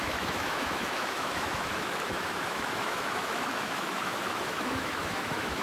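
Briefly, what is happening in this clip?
Steady rushing of water from the Fonias mountain stream and its cascade.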